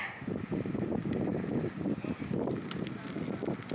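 Wind buffeting the microphone of a camera carried on a bicycle moving fast along an asphalt road: an uneven, gusty rumble.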